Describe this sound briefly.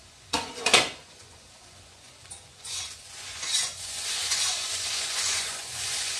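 Noodles and vegetables frying in a kadai on a gas stove, stirred with a spatula.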